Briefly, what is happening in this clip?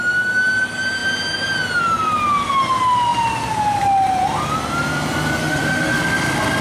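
A vehicle siren wailing.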